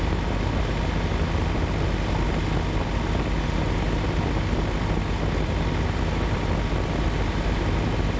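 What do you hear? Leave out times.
John Deere tractor's diesel engine running steadily at an even speed as the tractor drives over grass.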